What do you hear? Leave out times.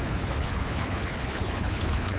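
Storm runoff flowing as a shallow stream over flooded ground: a steady rushing of water, with a steady low rumble underneath.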